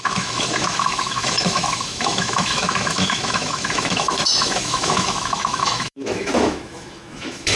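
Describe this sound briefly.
Cuisinart drip coffee maker brewing: water gurgling and hissing into the carafe, with a faint steady tone.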